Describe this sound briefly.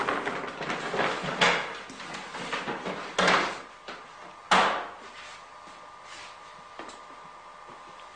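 Hammer blows on a wooden herring barrel as a cooper sets it up.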